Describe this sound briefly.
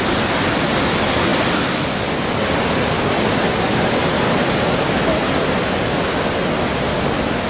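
Strong wind over a rough sea with surf.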